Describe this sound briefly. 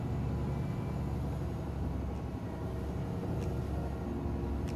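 Passenger canal boat's engine running hard under way, heavy and low, mixed with the rush of its churning wake.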